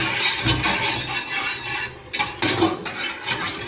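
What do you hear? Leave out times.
Wire balloon whisk beating béchamel sauce in a stainless steel saucepan, its wires rapidly clinking and scraping against the pan's sides and bottom without a break.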